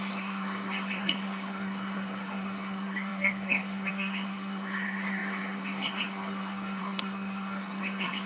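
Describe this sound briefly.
Ducklings peeping.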